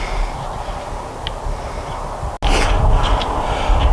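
Low rumble of wind and handling noise on the camera microphone. It breaks off sharply about two and a half seconds in, and comes back louder.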